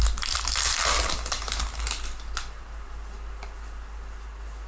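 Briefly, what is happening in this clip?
Trading cards being shuffled and slid past one another in the hands: light flicks and taps.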